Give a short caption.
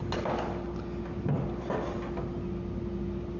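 Sheet-metal housing of an electric baseboard heater knocking and clunking against the wall as it is handled and positioned: a light knock.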